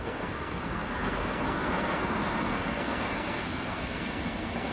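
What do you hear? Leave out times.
Freight train of tank wagons rolling past close by.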